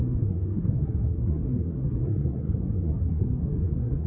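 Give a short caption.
Cabin noise of a JetBlue Airbus A321 in flight: a steady low drone of the jet engines and rushing air, heard from inside the passenger cabin.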